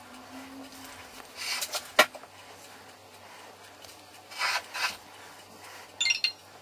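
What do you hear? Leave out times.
Short, scattered rubbing and scraping sounds, about a dozen in all, from a glass mixing bowl being handled and tipped while mirror glaze is poured from it over a cake.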